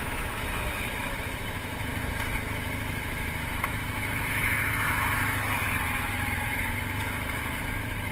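Motorcycle engine running steadily, mixed with wind and road noise, heard from a camera mounted on the moving bike.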